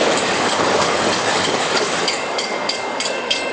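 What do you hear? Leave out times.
Double-stack container train's well cars rolling past: a steady rumble with wheels clicking over the rail joints.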